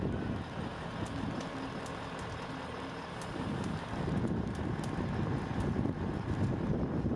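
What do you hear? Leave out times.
Fire tender's engine running steadily, driving its pump to feed water to the hoses.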